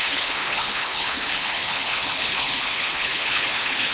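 Electric hand drill running steadily with a high whine, its thin bit boring screw holes into the door edge through the lock's faceplate.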